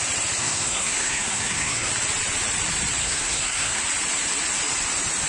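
Waterfall: a steady rush of falling water.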